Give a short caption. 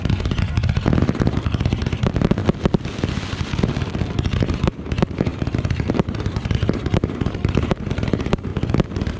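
Fireworks display.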